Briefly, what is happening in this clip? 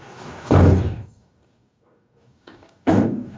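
Wooden boards being set down and shifted on a plywood jig on the saw table: a series of about five heavy thuds.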